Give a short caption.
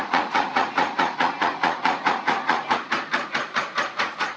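Small belt-driven biomass briquette press running under load.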